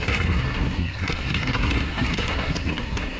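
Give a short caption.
Mountain bike descending rough dirt and rock singletrack: tyres rumbling and crunching over the ground, with many sharp clattering knocks from the bike as it rattles over rocks and roots.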